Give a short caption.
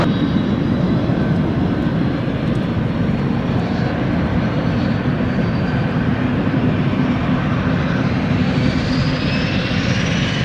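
Aircraft engines on the runway.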